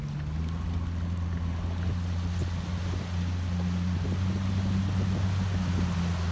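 Boat engine running steadily with a low, even hum, over a hiss of water and wind.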